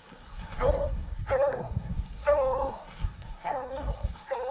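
A lone rabbit hound baying on a swamp rabbit's track, about one call a second: the dog is trailing the rabbit in full chase.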